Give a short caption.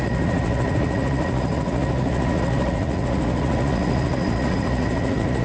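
Helicopter in flight, heard loud from inside its cabin: a dense, steady rotor and engine noise with a thin, unchanging whine held above it.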